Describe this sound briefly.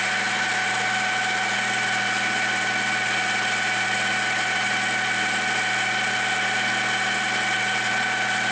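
A 13x40 metal lathe running with a steady motor whine and hum as a carbide tool turns a brass hose-barb fitting.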